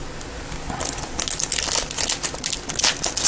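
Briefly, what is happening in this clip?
Foil trading-card pack wrappers (Panini Certified basketball packs) crinkling and tearing as they are ripped open by hand. It comes in bursts.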